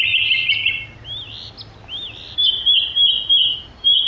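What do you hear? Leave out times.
Wild songbirds singing: a steady run of short high whistled phrases, chirps and trills, one after another with short gaps.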